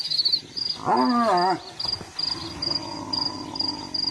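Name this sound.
hyena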